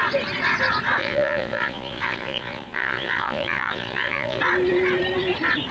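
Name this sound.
fowl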